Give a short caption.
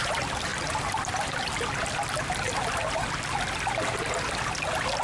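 Shallow stream running and trickling over stones close to the microphone.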